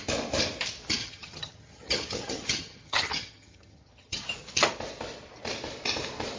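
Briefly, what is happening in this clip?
Footsteps crunching over rubble, broken brick and shards of roofing sheet: dense runs of sharp crunches and clinks, pausing briefly a few times.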